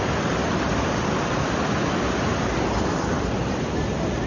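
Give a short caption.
Steady rush of a small cascading stream running over rocks.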